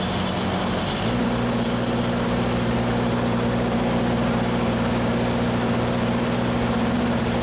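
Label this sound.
diesel engine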